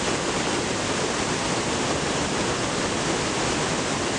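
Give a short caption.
Steady, loud rush of the Rhine Falls, a broad river waterfall, its white water pouring over rocks without a break.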